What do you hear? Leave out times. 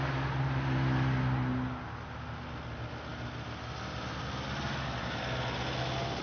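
Street traffic.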